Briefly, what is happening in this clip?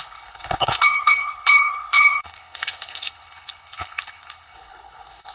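Cold water poured from a jug into a drinking glass.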